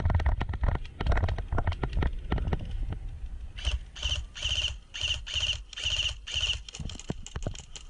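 Airsoft rifle firing a rapid string of short shots for about three seconds, starting about three and a half seconds in. Before that, footsteps on a dirt track and low wind rumble on the helmet camera's microphone.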